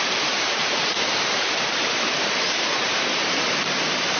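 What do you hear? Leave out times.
Steady outdoor background hiss.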